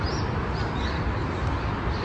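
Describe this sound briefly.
A crow cawing.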